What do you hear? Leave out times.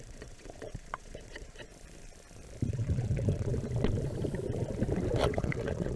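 Underwater sound through a camera housing.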